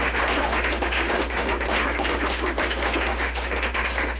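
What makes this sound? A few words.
applause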